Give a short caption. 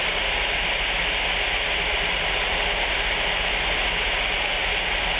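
Loud, steady rush of airflow over the microphone of a camera mounted outside the Sonex light aircraft in flight, with the drone of its VW-based engine underneath.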